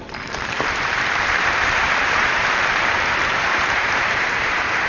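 Tennis crowd applauding at the end of a point. The clapping breaks out suddenly just after the start and then holds steady.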